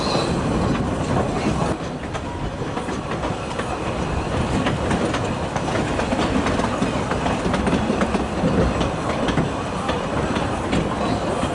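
Narrow-gauge railway carriage rolling along the track, heard from aboard: a steady rumble with scattered clicks of the wheels over the rail joints.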